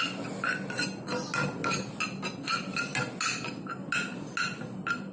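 Metal spoon stirring thick cooked chick-booster mash in a small saucepan, clicking against the pan about three times a second.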